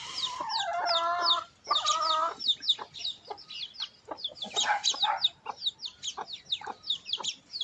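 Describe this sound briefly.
Chicks peeping rapidly and continuously in short high falling notes, with hens clucking now and then, a few times louder and lower.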